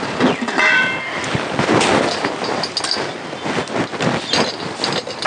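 Irregular knocks and clatter of objects being handled, with a short ringing clink about a second in.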